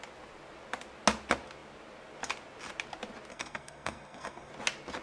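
Thin plastic of a 2-liter soda bottle clicking and crackling as a utility cutter slits it along its seam. The clicks come irregularly, several a second, with a sharper snap about a second in.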